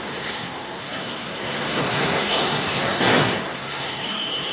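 An 800-ton Hasenclever friction screw press running: loud steady machine noise with high thin squealing tones, and two short, louder noises about half a second and about three seconds in.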